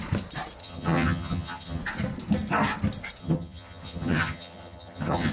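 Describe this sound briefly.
A terrier tussling with a large inflated rubber exercise ball, making small vocal noises as it pushes its muzzle and paws against the ball, which rubs and scuffs. The sounds come in quick, irregular bursts with no pause.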